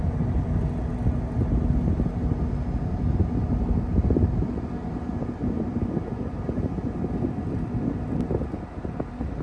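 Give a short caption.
Wind buffeting the microphone in the open air high on a moving tanker: heavy, uneven gusting noise, strongest in the low range.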